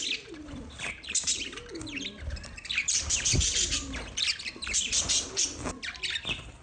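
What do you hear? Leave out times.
A flock of budgerigars chirping and chattering in quick, busy high calls, with a low cooing underneath and now and then a louder flutter.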